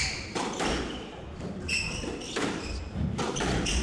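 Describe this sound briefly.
Squash rally.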